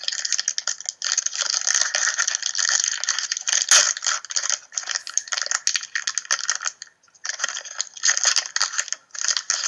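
Foil trading-card pack wrapper crinkling and crackling as it is worked open and torn by hand, with one sharper crack about three and a half seconds in and brief pauses near the end.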